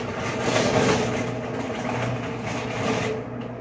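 Handling of grocery meat packaging: about three and a half seconds of rustling and scraping, loudest about a second in, over a steady low hum.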